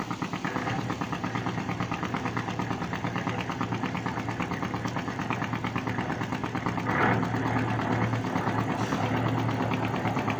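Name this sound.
boat engine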